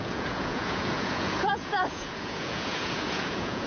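Surf breaking and washing up a sandy beach, with wind buffeting the microphone. A brief pitched call, a voice or bird, cuts through a little under two seconds in.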